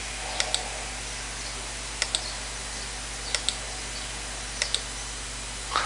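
Computer mouse button clicking four times, each a quick press-and-release double tick, faint over a low steady hum.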